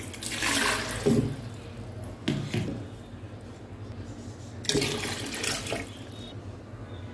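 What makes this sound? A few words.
pouring water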